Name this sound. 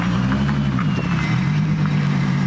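car engine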